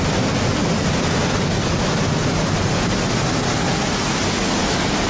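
Heavy storm surf breaking over a seawall: a loud, steady rush of crashing waves and churning water.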